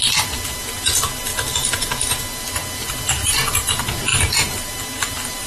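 Computer keyboard typing, quiet keystrokes in short bursts with brief pauses between them.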